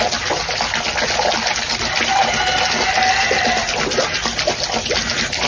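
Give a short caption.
Garden hose spraying into a shallow plastic wading pool, water splashing and trickling steadily around a bathing duck.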